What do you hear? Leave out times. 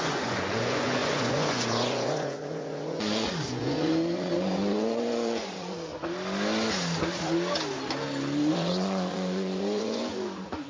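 Rally cars driven flat out on a loose gravel stage.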